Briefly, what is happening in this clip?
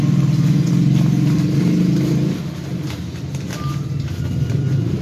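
A motor vehicle engine running steadily, its pitch shifting a little as it goes.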